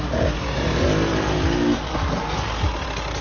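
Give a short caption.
Off-road enduro motorcycle engines running at low revs with irregular throttle blips, as a rider eases the bike over rocks at walking pace.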